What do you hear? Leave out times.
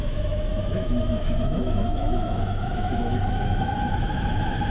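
Electric passenger train picking up speed.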